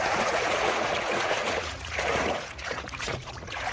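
Water splashing and churning in a basin as a hand swishes and scrubs muddy plastic toys. It is loudest over the first second or so, with another surge about two seconds in.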